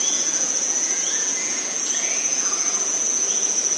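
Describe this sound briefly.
A steady, shrill insect chorus with short bird-like chirps scattered through it.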